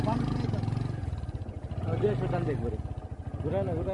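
Men's voices talking in short bursts over a continuous low rumble.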